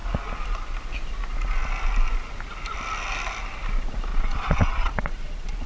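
Climbing-harness carabiners and safety lanyards clicking and knocking against a wooden pole and platform, with a few sharp clicks about four and a half seconds in and again near the end, over a steady low rumble.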